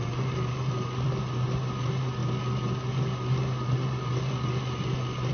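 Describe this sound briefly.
Electric stand mixer running steadily, its wire whisk beating egg whites and hot sugar syrup into boiled icing in a metal bowl: an even motor hum with the whisk's swishing.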